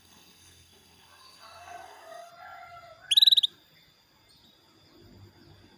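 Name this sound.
canary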